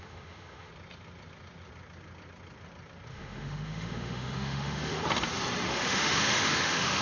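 Toyota Land Cruiser Prado 4x4 engine running low, then revving hard from about three seconds in as it pulls up a steep mud bank under load. Its tyres spin and throw up dirt, and the sound grows loud near the end.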